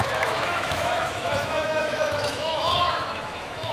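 Basketball game sounds in a gym: a steady murmur of crowd voices with a ball bouncing on the hardwood court.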